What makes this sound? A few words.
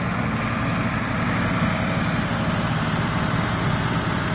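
tractor engine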